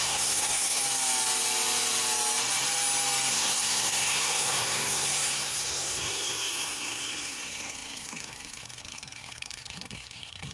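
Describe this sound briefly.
Angle grinder with a flap disc grinding the cut sheet-steel edge of a van's rear wheel arch. The motor whine dips in pitch as the disc bites into the metal.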